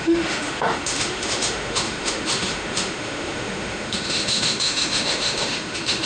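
Light metal clicks and clinks from a zinc EMT compression connector being handled and its nut turned by hand on steel conduit, with a couple of sharper knocks near the start and a quicker run of thin metallic ticking a little past the middle.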